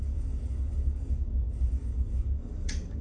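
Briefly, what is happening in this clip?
Steady low rumble of the ferry's machinery and ventilation heard inside a small cabin.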